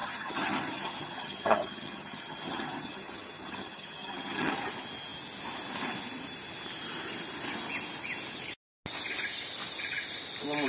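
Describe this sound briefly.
Forest insect chorus: a steady, high-pitched drone in several layered pitches.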